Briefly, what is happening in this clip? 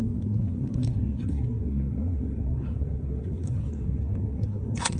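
Hooked sheepshead thrashing at the water's surface on the line.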